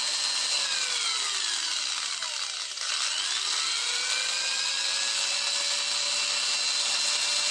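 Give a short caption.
Corded electric drill running off a homemade 12 V to 220 V modified-sine-wave inverter. It spins up with a rising whine, runs steadily, and winds down several times.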